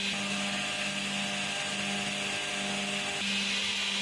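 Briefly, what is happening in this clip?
HOLZ-HER Arcus 1334 edgebanding machine running.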